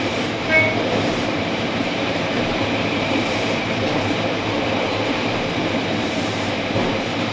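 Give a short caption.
A JR Kyushu 817 series electric train running, heard from inside its cab: a steady rolling noise with wheels knocking over rail joints and points.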